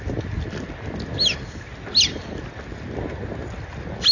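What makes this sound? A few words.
otter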